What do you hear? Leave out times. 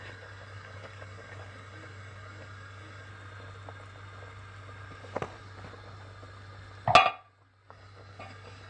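Metal clanking from a stainless steel cooking pot and its lid.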